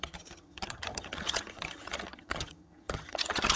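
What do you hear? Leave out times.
Plastic packaging crinkling and rustling as it is handled, in two main bursts, with scattered clicks and knocks from hands on the plastic engine cover earlier on.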